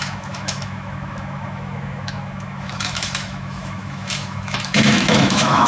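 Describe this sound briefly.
Kitchen handling sounds over a low steady hum: scattered light clicks and knocks.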